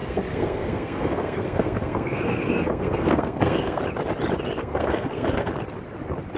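Strong wind buffeting the microphone, rising and falling in gusts, over surf breaking and foam washing up the shore.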